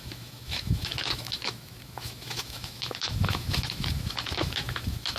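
An MRE chocolate chip cookie pouch crinkling in scattered sharp crackles as it is handled and worked open by hand, loudest near the end.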